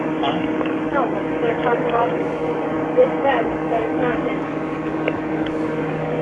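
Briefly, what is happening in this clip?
Indistinct background murmuring of voices heard over a telephone line, with a steady hum underneath.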